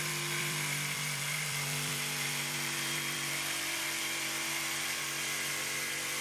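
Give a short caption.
DeWalt corded jigsaw cutting through an MDF panel along a marked line. The motor runs continuously.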